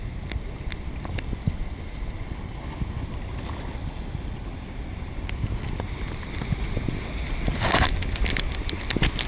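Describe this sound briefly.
Surf washing and gurgling around a GoPro held under the shallow water, heard muffled, with bubbles.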